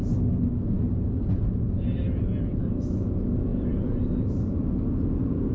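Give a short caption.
Steady engine and road drone inside the cabin of a moving Alfa Romeo 156, with a man's voice talking over it.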